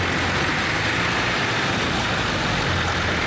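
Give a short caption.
Bautz T600 combine harvester's engine running steadily as the machine drives along, with a dense mechanical clatter over the engine note.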